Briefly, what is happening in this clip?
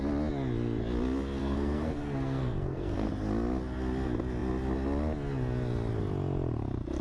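Motorcycle engine under hard riding, its pitch climbing and dropping back again and again as the rider accelerates and lets off.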